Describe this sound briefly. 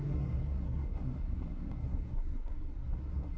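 Engine of a 2023 Chevrolet Colorado ZR2 (2.7-litre turbocharged four-cylinder) heard from inside the cab over a steady road and tyre rumble.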